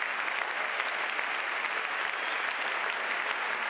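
A large stadium crowd applauding a point just played: many hands clapping in a dense, steady patter.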